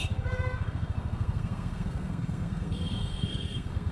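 Busy street traffic with motorcycle engines running as a steady rumble. A short horn beeps about half a second in, and a higher, shriller horn sounds for most of a second near the end.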